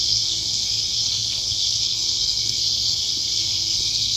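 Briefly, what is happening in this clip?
Steady, high-pitched chorus of insects droning without a break.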